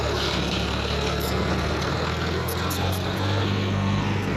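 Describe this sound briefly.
Heavy diesel engine of a construction machine (truck or bulldozer) running steadily.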